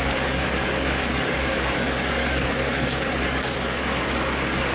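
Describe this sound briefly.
Box fan running with a steady hum.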